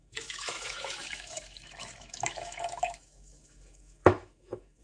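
Water pouring into a plastic blender cup for about three seconds. A sharp knock follows about a second later, then a fainter one.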